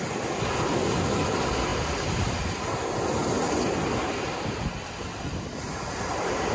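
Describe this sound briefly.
Small ocean waves breaking and washing up a beach of crushed shells and fine shingle.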